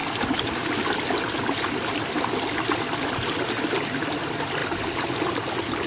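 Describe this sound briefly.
Water lapping and trickling along the hull of a moving kayak, a steady wash of small splashes.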